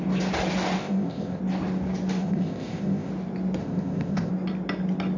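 Flaky croissant being torn apart and a paper wrapper rustling: a run of crackles and small clicks over a steady low hum.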